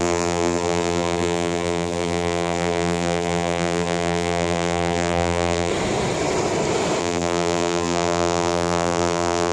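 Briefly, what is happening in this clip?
Muddy flash-flood water rushing down a desert riverbed, churning through standing waves in a steady, unbroken rush.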